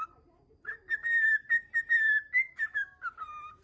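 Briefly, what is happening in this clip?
A few short bird calls.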